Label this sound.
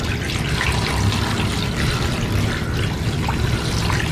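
liquid pouring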